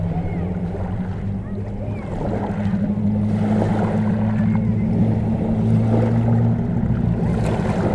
Greystones Harbour, Rathdown Lower, Co. Wicklow, Ireland - The Sunken Hum Broadcast 102 - The Harbour in Greystones - 12 April 2013
A nice time watching the water coming in at the harbour greystones.
This is the 102nd broadcast of The Sunken Hum - my daily sound diary for 2013.